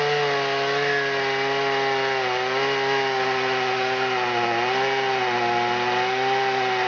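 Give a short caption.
Stihl MS 210 two-stroke chainsaw cutting through a log at full throttle, its engine pulled down to a steady pitch under load. Several times the revs dip and climb back up.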